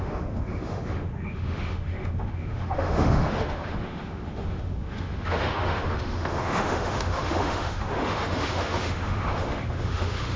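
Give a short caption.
Water sloshing and splashing around a small inflatable boat, with wind buffeting the microphone over a low steady rumble.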